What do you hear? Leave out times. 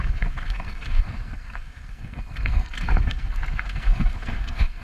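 Mountain bike descending a rough dirt trail: tyres running over dirt and rocks, with irregular rattling and clatter from the bike and a low wind rumble on the microphone.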